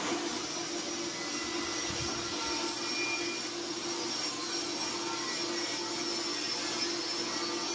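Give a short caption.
Floor-standing pillar drill press running steadily, its motor and spindle humming with a few high steady tones as the bit drills into a workpiece.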